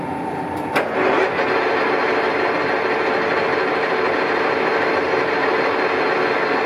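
Colchester Triumph 2000 lathe turning a long shaft. About a second in, the tool bites in for a light skim cut with a sharp onset, and the cut then runs on louder with a steady tone. This is chatter: the unsupported shaft vibrating under the tool.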